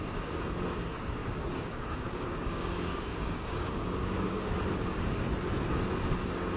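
Motor scooter's engine running steadily at cruising speed, mixed with road and wind noise.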